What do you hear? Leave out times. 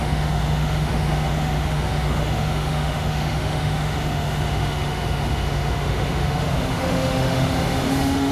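Hydraulic excavator's diesel engine running steadily.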